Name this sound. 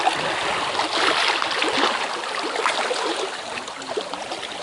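lapping waves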